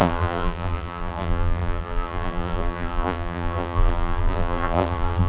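Mountain bike rolling fast down a rough, rocky trail: a steady rumbling clatter of tyres and rattling bike parts over the ground, with a few sharper knocks.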